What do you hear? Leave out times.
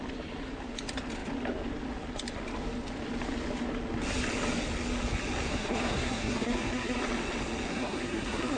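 Mountain bike being ridden along a dirt trail: a steady rolling hum and rattle from the tires and bike.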